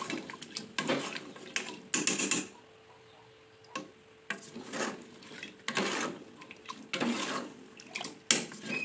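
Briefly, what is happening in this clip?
Chunks of purple sweet potato dropped one by one into a metal pot of liquid, each landing with a splash.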